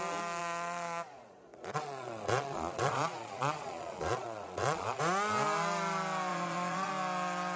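Husqvarna 266 two-stroke chainsaw running at high revs. About half a second in it drops off, is blipped up and down several times, then is held at full throttle again.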